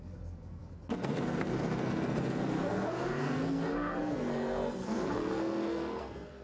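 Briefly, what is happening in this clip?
Twin-turbo big-block V8 of a 1979 Chevy C10 drag truck running with a low, steady rumble.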